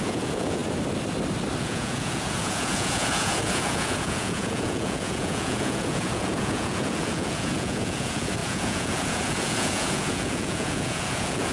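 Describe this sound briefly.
Sea surf breaking and washing up the sand.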